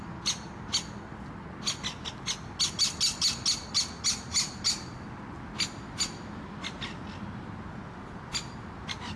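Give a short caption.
Great spotted woodpeckers calling while an adult feeds a begging fledgling: a long series of short, sharp notes.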